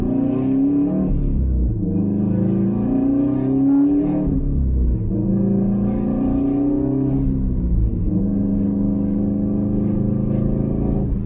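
Subaru Impreza WRX STI's turbocharged EJ25 flat-four boxer engine pulling through the gears, heard from inside the cabin. The pitch rises and drops back at a shift three times, then holds steady at a cruise for the last few seconds.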